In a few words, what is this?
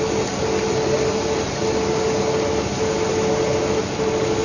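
machine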